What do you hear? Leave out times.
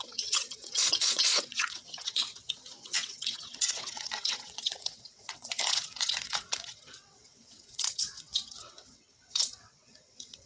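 Boiled seafood being peeled and eaten by hand close to the microphone: wet crackling and tearing of shells with mouth smacking, in irregular bursts separated by quiet gaps.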